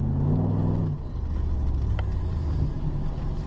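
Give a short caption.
The 1994 Camaro Z28's LT1 V8 heard from inside the cabin, running at low speed.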